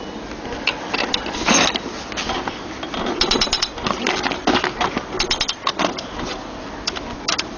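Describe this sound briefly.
Brass key-wound pendulum clock movement ticking steadily.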